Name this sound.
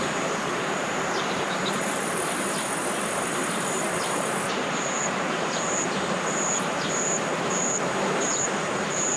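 insect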